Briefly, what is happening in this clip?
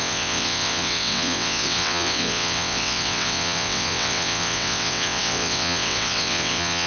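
A steady, high-pitched drone of insects such as crickets, with a few faint clicks.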